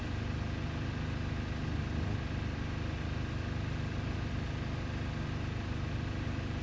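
Steady low machine hum that holds unchanged throughout, with no distinct events.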